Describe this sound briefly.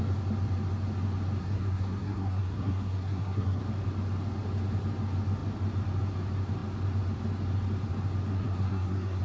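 John Deere X9 combine harvester heard from inside its cab while harvesting: a steady low drone of the engine and threshing machinery under working load, the engine running at about 1900 rpm. The pitch and loudness hold even throughout.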